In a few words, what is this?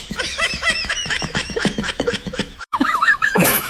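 laughter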